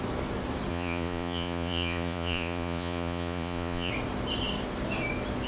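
Small songbirds chirping: short, repeated chirps, roughly two a second, starting about half a second in, over faint steady background noise and a low hum.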